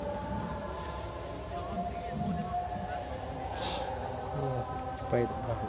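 Steady insect chorus in the forest, a constant high drone in two pitches, with a brief louder pitched sound about five seconds in.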